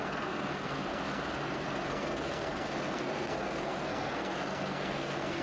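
AgustaWestland Apache AH1 attack helicopter hovering low and close, its twin Rolls-Royce Turbomeca RTM322 turboshafts and four-blade rotor making a loud, steady drone with a low hum.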